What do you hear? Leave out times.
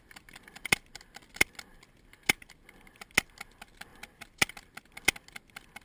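Close rustling of grass and rattling gear from a person crawling on their belly through long grass.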